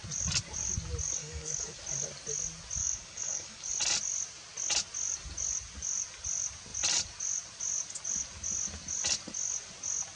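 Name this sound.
insect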